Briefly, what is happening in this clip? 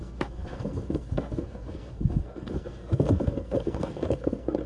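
Cardboard rubbing and scraping as a tight-fitting sleeve is worked off a cardboard box by hand.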